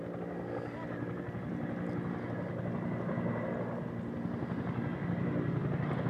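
Firefighting helicopter hovering at a distance, its rotors giving a steady hum with an even stack of tones that grows a little louder in the second half.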